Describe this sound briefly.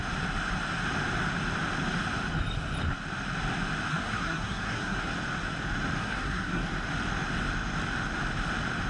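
Dirt bike engine running steadily while riding across sand, heard from a helmet-mounted camera with steady wind noise over the microphone.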